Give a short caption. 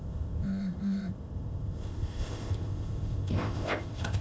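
Phone notification.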